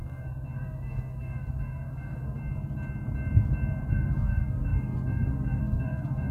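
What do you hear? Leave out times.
Two Union Pacific SD70M diesel-electric locomotives, each with an EMD 710 two-stroke V16, approaching under power: a low engine drone and rumble that grows steadily louder as they near.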